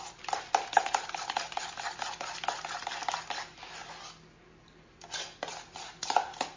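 Cake batter being mixed by hand with a utensil in a mixing bowl as cream is worked in: quick repeated clicking and scraping strokes against the bowl. They pause about four seconds in and resume about a second later.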